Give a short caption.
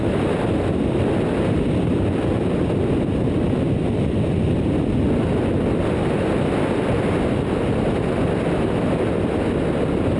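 Airborne XT Tundra ultralight trike's engine and propeller running, with wind rushing over the wing-mounted microphone as the trike comes in low and lands.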